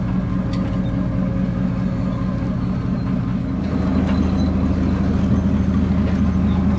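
Boat engine droning steadily; a little before three and a half seconds in it gets deeper and somewhat louder.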